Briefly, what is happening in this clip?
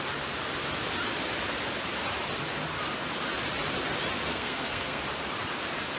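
Steady rushing and churning of water as machine-made waves break across a wave pool, with faint shouts of swimmers now and then.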